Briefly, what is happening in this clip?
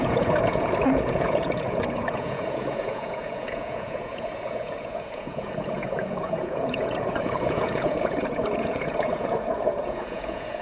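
Scuba diver breathing through a regulator underwater.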